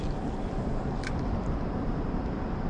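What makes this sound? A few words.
road traffic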